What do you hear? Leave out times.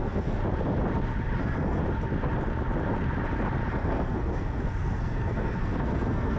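Wind rushing over the microphone of a camera riding with a track bike at racing speed.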